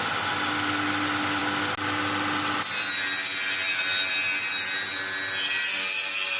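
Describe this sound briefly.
Stationary woodworking saw running steadily with a constant motor hum.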